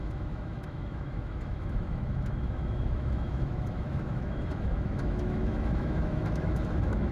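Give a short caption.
Car engine running with heavy tyre and road rumble, heard through an in-car dashboard camera.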